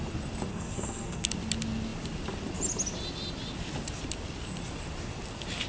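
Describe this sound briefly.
Seven-week-old Yorkiepoo puppies' paws and claws pattering and clicking on wooden deck boards, in scattered light taps.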